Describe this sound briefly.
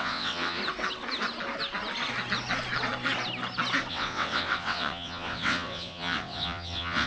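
A flock of chickens clucking and chirping busily as they crowd round to be fed.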